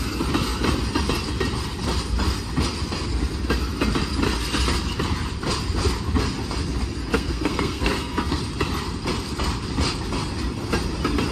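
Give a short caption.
Freight train of tank cars and covered hoppers rolling past close by.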